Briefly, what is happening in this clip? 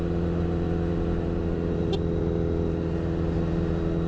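Honda CBR1000RR's inline-four engine running at a steady low rpm while riding slowly.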